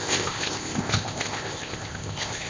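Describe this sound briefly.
Water trickling and bubbling steadily.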